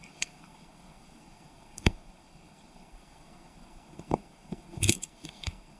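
Mostly near silence, broken by a few sharp, light clicks and taps of a small tool against the plastic and metal parts of a baitcasting reel's side plate. One click comes about one and a half seconds in, and a quick cluster of clicks comes about four and a half seconds in.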